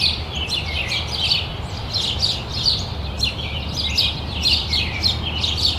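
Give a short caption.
A group of finches chirping and twittering.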